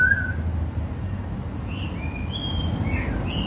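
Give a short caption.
A songbird singing clear whistled notes.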